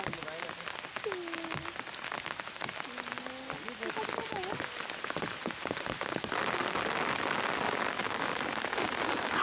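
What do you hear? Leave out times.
Rain pattering on forest leaves.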